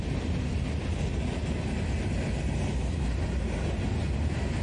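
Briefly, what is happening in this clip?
Manifest freight train's cars rolling past close by: a loud, steady rumble of steel wheels on the rails.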